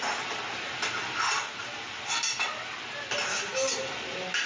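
Perforated metal spoon clinking and scraping against a wok several times as lightly fried prawns are scooped out, over a steady sizzle of hot oil.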